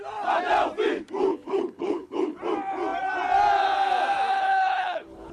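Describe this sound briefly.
A football team shouting a chant together in a huddle, the shouts coming faster and faster.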